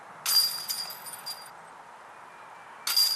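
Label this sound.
disc golf basket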